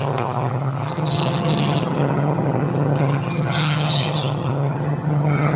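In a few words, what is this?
songbird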